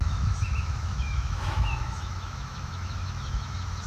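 Outdoor ambience: small birds chirping faintly in short calls, several in a row near the end, over a steady low rumble of wind.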